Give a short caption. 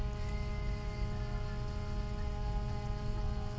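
Steady electrical hum and buzz: a set of unchanging tones over a low rumble, with a couple of faint clicks.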